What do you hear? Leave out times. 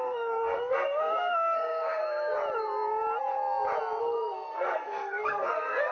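A pack of chained sled dogs howling together in chorus: many overlapping howls rising and falling in pitch without a pause.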